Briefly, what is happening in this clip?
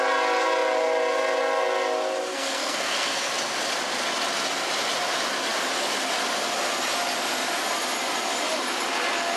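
CSX diesel freight train sounding its locomotive horn as it comes through.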